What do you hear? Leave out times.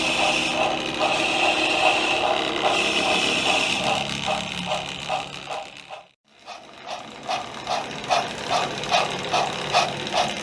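Model train running on a layout.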